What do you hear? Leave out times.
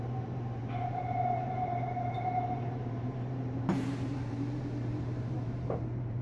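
Meitetsu 100 series commuter car standing at a platform with its doors open.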